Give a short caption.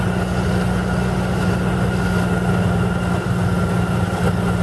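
Airmobil 432 pneumatic drilling rigs running on a rock slope with their compressed-air supply: a loud, unbroken machine drone with a steady low hum and a thin, constant high whine.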